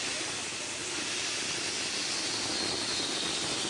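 Handheld fire extinguisher discharging onto a burning electric motorcycle, a loud steady hissing rush that stops near the end.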